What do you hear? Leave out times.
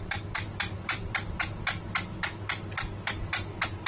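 Rose-ringed parakeet giving five short rising chirps.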